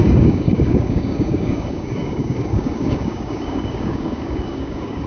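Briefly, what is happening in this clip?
Parramatta Light Rail tram, a CAF Urbos electric light rail vehicle, humming steadily while standing.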